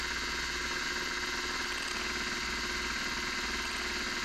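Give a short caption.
Miniscribe 3425 MFM hard drive running: its spindle motor gives a loud, steady whine of several tones while the stepper motor moves the heads across the tracks during a bad-sector scan.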